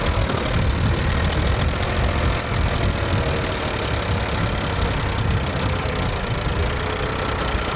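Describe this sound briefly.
Diesel tractor engines running loudly and steadily, one of them pulling a trolley loaded with soil, its note rising and falling as it works.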